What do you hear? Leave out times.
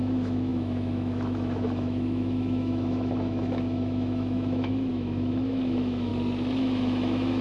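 Bobcat E35 mini excavator's diesel engine running steadily, with a few sharp knocks and clanks.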